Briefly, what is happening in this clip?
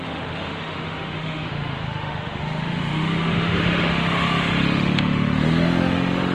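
A motor vehicle's engine passing close by.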